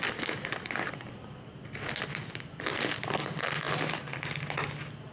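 Plastic courier mailer bag crinkling and rustling in irregular bursts as it is handled and cut open, the loudest burst about three and a half seconds in.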